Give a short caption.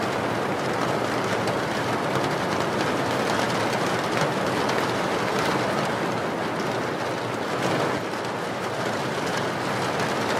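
Steady, even rushing noise with no distinct events, the masking sound track of a subliminal recording.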